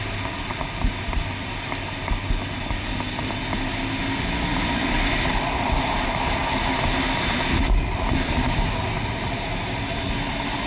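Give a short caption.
Motorcycle engine running with wind rush over the camera on a gravel road, with small ticks of stones.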